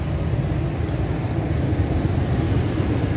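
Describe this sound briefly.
Road traffic going by on a street: a continuous low rumble of vehicle engines and tyres, with engine notes rising and falling as vehicles pass.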